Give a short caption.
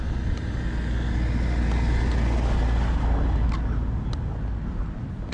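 A car passes along the cobbled street.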